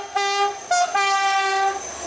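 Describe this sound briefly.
CC 72000-class diesel locomotive (CC 72084) approaching with its engine running.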